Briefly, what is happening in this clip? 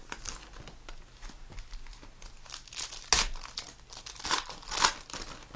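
Foil trading-card pack wrappers being torn open and crinkled by hand, in irregular crackles.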